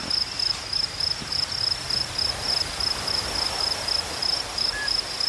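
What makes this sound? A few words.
insect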